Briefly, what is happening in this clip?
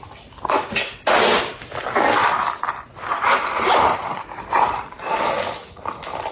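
Hands handling small hard plastic toys and a plastic pencil case: irregular clicks, taps and rustling scrapes.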